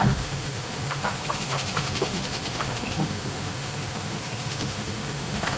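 Goldfinch and bullfinches pecking and scrabbling in a plastic feeder tray of sunflower seeds: scattered faint taps and scratches, the sharpest under half a second in, with a brief wing flutter near the end.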